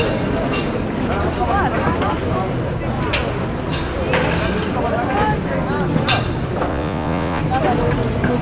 Piazza Campo de Fiori, Roma RM, Italy - Closing market at Campo deFiori
Market closing, pedestrians
Fin de marché, passants